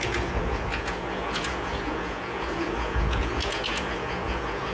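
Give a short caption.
Computer keyboard keys clicking in irregular, scattered keystrokes while text is typed, over a faint low hum.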